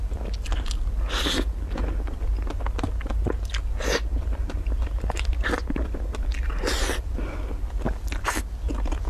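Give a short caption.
Close-up eating sounds: a person biting and chewing food, with many short wet mouth clicks and smacks scattered irregularly through it. A steady low hum runs underneath.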